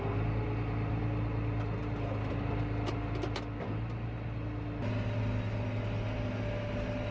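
Tractor engine running steadily, heard from inside the cab, with a few light clicks near the middle. About two-thirds of the way through, the engine's note changes abruptly.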